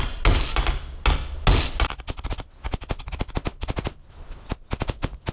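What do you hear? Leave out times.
Hammer blows on a socket driving a new ball bearing into an electric motor's end casing.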